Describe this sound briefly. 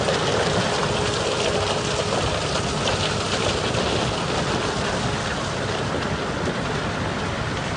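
Coarse ore rock tumbling through a wear-lined steel transfer chute and riding a loaded conveyor belt: a steady, loud rumble and clatter of rock.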